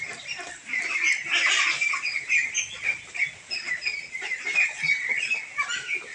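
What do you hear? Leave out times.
A flock of 23-day-old white meat ducklings calling, with many short, high calls overlapping one another all the way through.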